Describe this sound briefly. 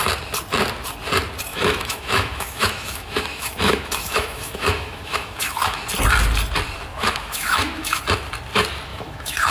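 Hard, powdery freezer frost being crunched between the teeth.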